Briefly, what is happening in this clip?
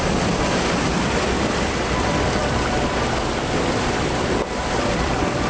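Steady rushing of muddy floodwater cascading over terrace walls and down an embankment.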